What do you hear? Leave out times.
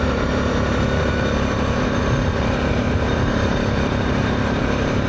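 ATV engine running under way at cruising speed.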